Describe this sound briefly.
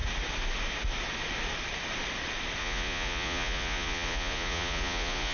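Mountain stream water rushing steadily, with scattered low thumps throughout.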